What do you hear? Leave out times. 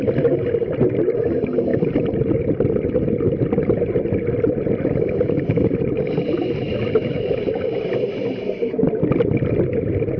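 Steady, muffled underwater rumble picked up through a camera's waterproof housing.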